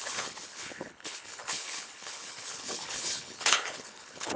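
Irregular bursts of hissing, rustling noise on a body-worn camera's microphone, rising and falling several times.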